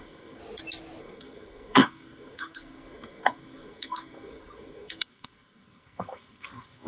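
Scattered computer mouse clicks, several in quick pairs, over a faint steady hum that stops about five seconds in, with a louder thump near the end.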